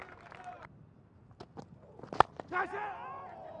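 A cricket bat striking the ball once, a single sharp crack about two and a half seconds in, with faint crowd voices around it.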